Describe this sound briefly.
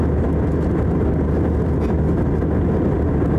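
Jet airliner cabin noise in cruise: an even, deep drone of engines and rushing airflow heard from inside the passenger cabin.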